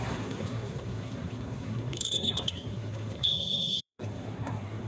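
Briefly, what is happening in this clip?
Water splashing and sloshing as a dolphin tows swimmers through the pool.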